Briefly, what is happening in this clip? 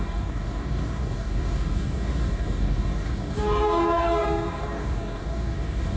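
Union Pacific diesel locomotive sounding its multi-note air horn in five blasts as it approaches a grade crossing, the last blast the longest and loudest, over a low engine rumble.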